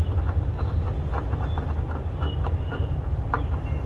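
A few faint, small clicks of a T-handle Allen key working a screw out of a motorcycle fuel filler-cap ring, over a low steady background rumble.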